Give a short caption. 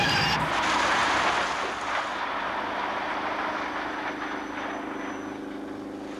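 Steam train running.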